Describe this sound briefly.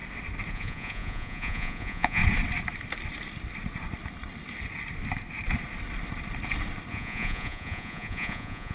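Mountain bike ridden fast down a dirt trail, picked up by a GoPro on the ride: a steady rumble of tyres on dirt and rattling of the bike, with wind on the microphone.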